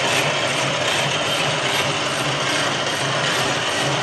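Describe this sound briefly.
CS-C barbed wire making machine running, its gears and wire-twisting head making a steady mechanical clatter as it twists line wire and wraps barbs.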